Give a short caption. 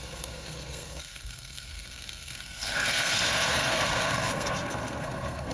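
Food frying in a hot pan: a few sharp clicks.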